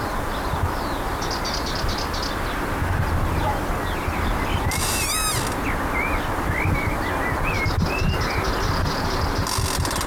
Barrio Plateria, Monteagudo, Murcia, España - Biofonía
Ciprés crujiendo al mecer del viento, una suerte de chicharra simulada.
Grabado con Zoom H3VR.
Cypress cracking in the swaying of the wind, a kind of simulated cicada.
Recorded with Zoom H3VR.
14 April 2021, 11:51